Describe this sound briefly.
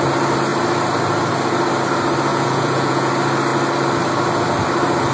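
Steady running of the pumping rig that feeds the cleaning gel up the hose to the roof: an even mechanical hum with a constant pitch, dipping briefly a few times.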